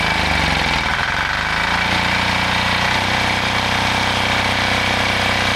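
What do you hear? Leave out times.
A 296 cc single-cylinder HD300D (178F) air-cooled diesel engine running steadily just after a recoil start.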